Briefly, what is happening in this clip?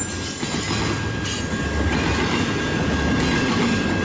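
CN freight train cars rolling past at close range, wheels clicking over the rail joints, with a steady high-pitched wheel squeal.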